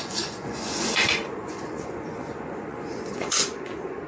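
Light handling of a china plate of crumbs, quiet apart from two short clicks, one about a second in and a sharper one about three and a half seconds in.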